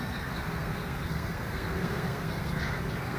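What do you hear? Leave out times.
Crows cawing among other scattered bird calls, over a steady low rumble of open-air background noise.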